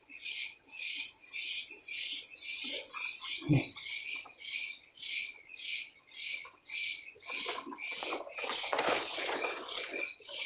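Night insects calling in a high, evenly pulsing chorus of about two to three pulses a second. About seven and a half seconds in, dry bamboo leaves and litter rustle briefly.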